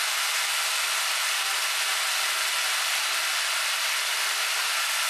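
Steady, even hiss with a few faint steady tones, unchanging throughout.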